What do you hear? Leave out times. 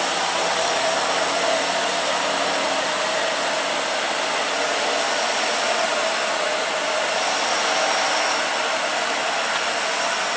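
A heavily loaded dump truck's diesel engine running as it crawls slowly up a steep bend. It is heard as a steady rushing noise with a faint hum.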